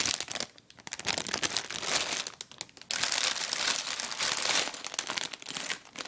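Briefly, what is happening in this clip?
Clear plastic bags of Lego Technic pieces crinkling as they are handled and lifted out of the box, in irregular bursts with short pauses.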